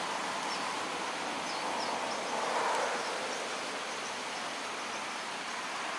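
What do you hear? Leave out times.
Steady rush of water spilling over a low concrete weir, with four brief louder swells.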